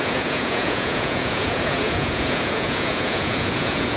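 Roar of the Devil's Throat at Iguazú Falls: a huge volume of water plunging into the gorge, a steady, loud rush of white noise with no let-up, with spray and wind buffeting the microphone.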